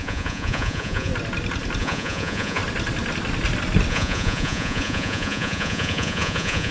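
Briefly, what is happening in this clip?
Quick G1000 two-wheel hand tractor's single-cylinder diesel engine running steadily with a fast, even chugging as the tractor drives its cage wheels through paddy mud.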